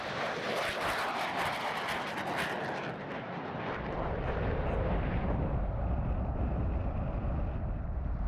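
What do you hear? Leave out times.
Military fighter jet flying low past.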